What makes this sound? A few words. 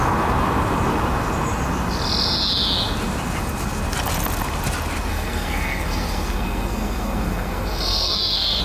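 dog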